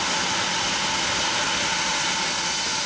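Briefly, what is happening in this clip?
Steam hissing steadily from a standing tank steam locomotive, with a steady high tone through the hiss.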